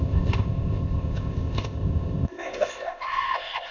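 Low steady rumble of a vehicle interior, cut off abruptly about two and a half seconds in by a man laughing hard.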